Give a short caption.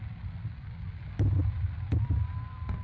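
Fireworks display: aerial shells bursting in a string of sharp bangs and crackles.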